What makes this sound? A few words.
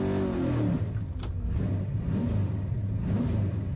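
car engine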